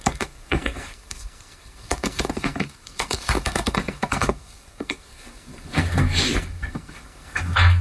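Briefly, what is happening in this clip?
Typing on a computer keyboard: scattered keystrokes.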